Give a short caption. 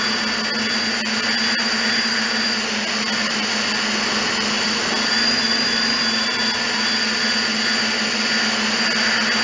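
Tricopter's three brushless motors and propellers whirring in flight, heard from a camera mounted on the craft: a steady drone with a thin high whine over a constant hiss, its pitch shifting slightly with the throttle.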